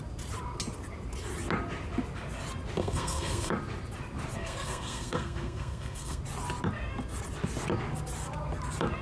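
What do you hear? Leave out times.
Food preparation by hand: crisp snaps of water spinach stems.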